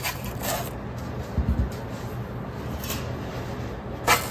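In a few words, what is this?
spatula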